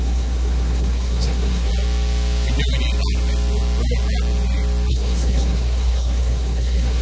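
Steady electrical mains hum with a buzz of its overtones, over a faint hiss.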